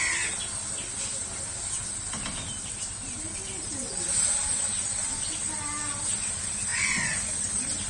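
A crow cawing twice, once at the start and again about six and a half seconds in, over a steady high hiss.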